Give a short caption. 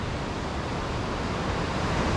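Sea waves breaking and washing in.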